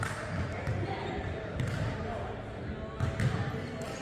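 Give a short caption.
Basketball bouncing on a hardwood gym floor, repeated thumps as the ball is dribbled and passed, with players' voices in the background.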